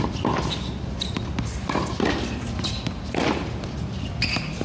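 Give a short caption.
Tennis racket hitting a tennis ball over and over on a hard court.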